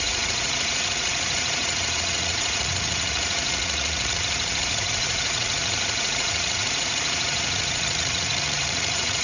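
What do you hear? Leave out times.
BMW X3 F25 engine idling steadily, heard up close in the engine bay, with a steady whine above the low running.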